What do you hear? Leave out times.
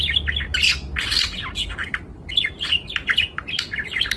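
Eight-month-old male budgerigar chirping and warbling: a long run of short, high chirps and chatter.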